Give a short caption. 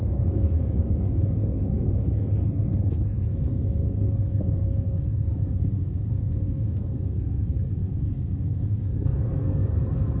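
Airbus A320 cabin noise during the climb: a loud, steady rumble of the jet engines and airflow heard from a window seat over the wing.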